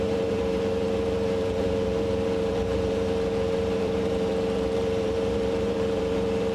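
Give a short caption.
Robin HR200 light aircraft's piston engine and propeller at takeoff power through the takeoff run and climb-out, a loud, steady drone heard inside the cockpit.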